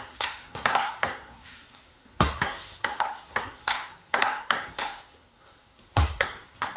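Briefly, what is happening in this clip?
Table tennis ball clicking off rubber-covered bats and the table in five short rallies of sidespin blocks against topspin. Each rally opens with the loudest hit and runs on as a string of quick, lighter clicks.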